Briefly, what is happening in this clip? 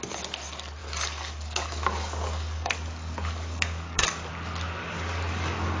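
A spatula stirring crab and greens in a hot pot, scraping and knocking against the pot's sides over a light sizzle.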